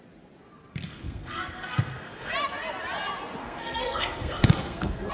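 Volleyball rally in an arena crowd: a sudden ball contact about a second in sets off rising crowd yelling and cheering, with further ball hits and a sharp hard strike about four and a half seconds in.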